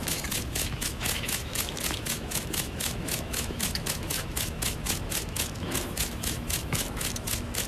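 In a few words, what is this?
fishing reel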